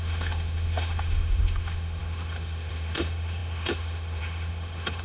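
A steady low hum with scattered faint clicks and knocks; two sharp clicks, a little under a second apart, are the loudest sounds.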